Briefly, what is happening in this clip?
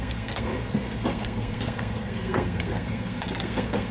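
A steady low hum with a few light, sharp clicks scattered through it.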